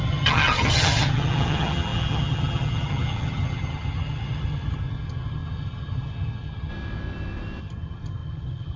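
1972 Chevy C10 pickup's engine starting: a short burst as it catches, then a strong low rumble that slowly fades away.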